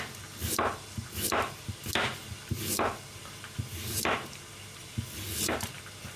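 Kitchen knife slicing a carrot into rounds on a cutting board: a sharp knock as each cut hits the board, about eight cuts, coming further apart toward the end.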